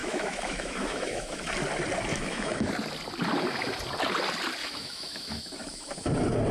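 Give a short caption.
Kayak paddle strokes splashing through river water, with water washing along the hull.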